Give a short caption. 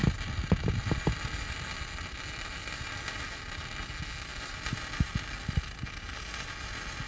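MIG welding arc burning on steel plate: a steady hiss of the wire-fed arc.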